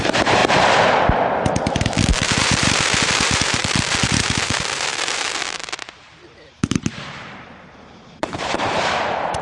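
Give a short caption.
Consumer firework cake firing.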